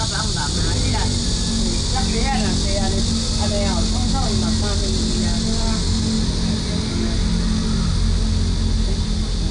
長壽親子公園, Shulin Dist. - in the Park
in the Park, Cicadas called, Hot weather, Bird calls
Binaural recordings
Sony PCM D50 + Soundman OKM II
New Taipei City, Taiwan, 8 July 2012, ~12:00